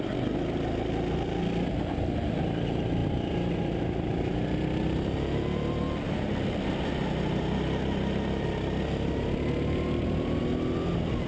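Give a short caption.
Go-kart engine running flat out around the track.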